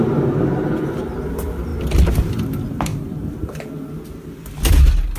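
Chinese 5 kW diesel heater running with a steady low rumble that fades away. There is a knock about two seconds in, then a louder thump of a door shutting about four and a half seconds in.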